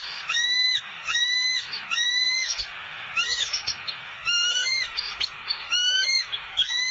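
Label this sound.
bald eagle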